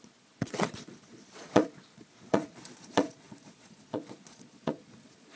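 A run of about seven light, irregular knocks, each with a brief ring, typical of the hand-held camera bumping against the terrarium glass.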